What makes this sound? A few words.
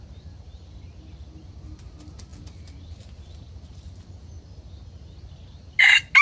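rooster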